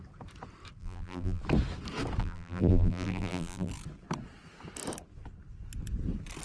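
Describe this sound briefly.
Handling noise of an angler working a rod and conventional reel from a plastic fishing kayak: irregular clicks and knocks of gear against the hull.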